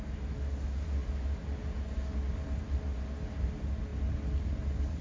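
Double-deck commuter train coach running along the track, heard inside the passenger cabin: a steady low rumble with a faint steady hum above it.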